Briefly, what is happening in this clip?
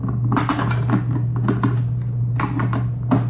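Phillips screwdriver driving the mounting screws of a printer module into a plastic patient-monitor casing.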